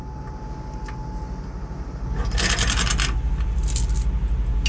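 Steel tow chain clinking and rattling as it is handled and hooked around a truck frame, with a dense clatter of links about two and a half seconds in. A truck engine idles steadily underneath and gets louder about two seconds in.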